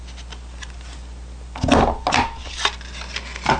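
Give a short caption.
Handheld corner punch clacking shut through cardstock as it rounds the corners.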